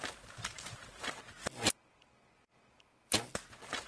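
A black bear hit by an arrow thrashing and crashing about in dry sticks and leaf litter: a run of sharp cracks, snaps and rustles, quieter for about a second past the middle, then loud again.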